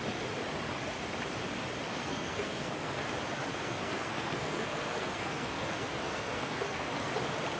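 A rocky river running over and between boulders and stones: a steady rush of water.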